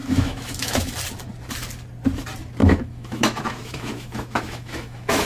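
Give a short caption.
A 2018 Bowman's Best cardboard hobby box being opened by hand and its foil-wrapped trading card packs pulled out and handled: irregular crinkling, rustling and light tapping of foil and card stock.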